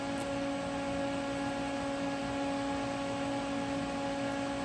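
A steady hum with one constant tone and fainter higher tones above it, and no other sound.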